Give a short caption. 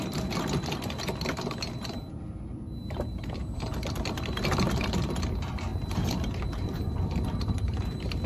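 Electric tracked robot crawling, its drive motors whirring and its roller-chain tracks clattering over the sprockets in a fast, continuous run of ticks.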